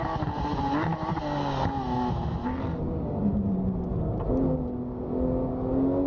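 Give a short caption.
Porsche 991 GT3 flat-six with a Cup exhaust under hard acceleration.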